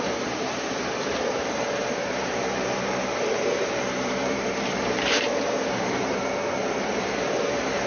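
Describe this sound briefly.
Dyson Cinetic Big Ball upright vacuum cleaner running steadily, a whoosh of air with a constant whine, as its head is pushed over porch mats.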